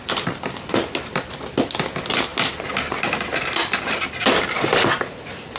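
Stiff plastic packaging being cut open: a string of irregular crackles and snaps, the loudest about four and a half seconds in, dying down near the end.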